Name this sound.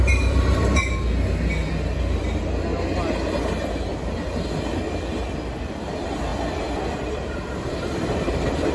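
train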